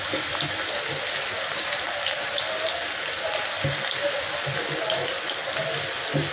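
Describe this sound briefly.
Sliced bitter gourd (karela) sizzling and crackling as it fries in hot oil in a pan, stirred with a silicone spatula.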